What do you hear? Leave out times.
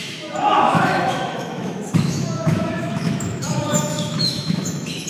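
Basketball bouncing on a hardwood gym floor during play, a run of sharp thuds throughout, echoing in the large hall, with players' voices calling out over it.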